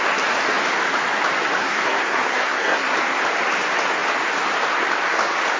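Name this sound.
audience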